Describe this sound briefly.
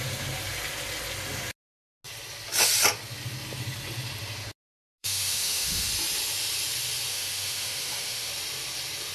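Meat and masala sizzling as they fry in an aluminium pressure cooker on a gas stove, over a steady low hum.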